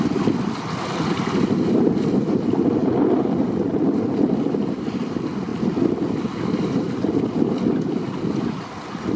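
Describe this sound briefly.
Wind blowing across the microphone in uneven gusts, with the wash of choppy sea water beneath it.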